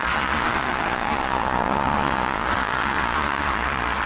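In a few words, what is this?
road traffic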